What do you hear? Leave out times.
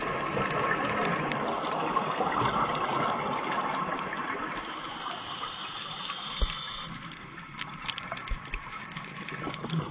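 Underwater sound of scuba divers breathing through their regulators, with exhaled bubbles gushing and hissing and many small clicks throughout.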